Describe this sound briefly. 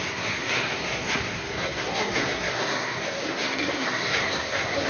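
Hail falling steadily: a dense hiss with frequent sharp ticks as hailstones strike bricks, ground and tarpaulin.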